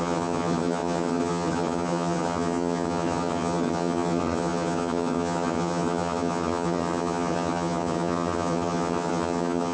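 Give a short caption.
A vehicle idling: a steady mechanical hum with several held low tones and a faint high whine, unchanging.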